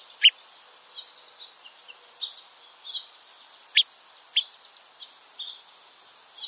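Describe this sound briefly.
Small songbirds calling: short, sharp call notes, often in quick clusters of three to five, with fainter high, thin calls between them, over a steady hiss.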